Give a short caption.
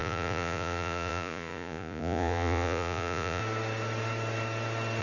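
Small petrol engine of a farm machine running at high revs.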